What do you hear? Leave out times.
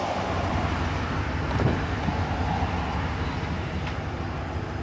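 A steady low vehicle hum, with several sharp clicks from the pickup truck's door latches and handles as its doors are opened.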